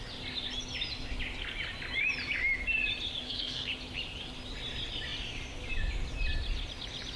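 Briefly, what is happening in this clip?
Several songbirds singing at once in spring, a dense chorus of overlapping chirps, trills and whistles that never stops. Beneath it a low rumble swells and fades several times.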